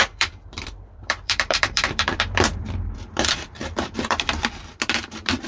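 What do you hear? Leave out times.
Scissors cutting through a thin plastic drinks bottle: a run of crackling snips with the plastic crinkling and squeaking as it is handled.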